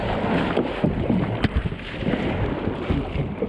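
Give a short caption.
Kayak being paddled.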